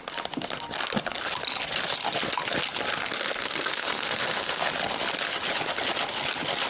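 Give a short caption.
Clear plastic bag crinkling and crackling without a break as dried flower petals are shaken out of it into a glass terrarium.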